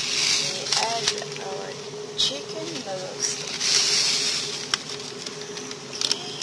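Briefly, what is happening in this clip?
Thick lentil soup simmering in a pot on low heat, its bubbles popping in irregular soft clicks.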